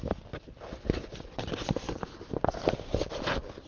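Irregular light knocks and scuffing footsteps.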